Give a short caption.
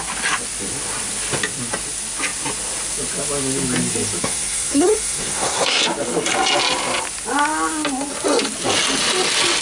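Socca batter sizzling in its metal pan in a wood-fired oven, a steady hiss with scattered crackles from the embers.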